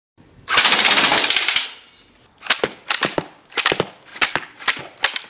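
Homemade wooden rotary-barrel slingshot minigun firing full auto: a loud, rapid, continuous burst of shots lasting about a second, followed by about a dozen separate sharp cracks, some in quick pairs, over the next few seconds.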